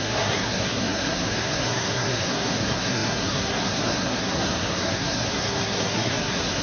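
A steady, even rushing noise with no distinct chewing or lapping sounds standing out.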